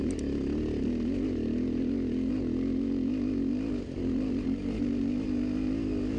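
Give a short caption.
Dirt bike engine running steadily under load as the bike rides a trail.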